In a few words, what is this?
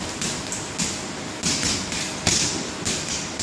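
punching bag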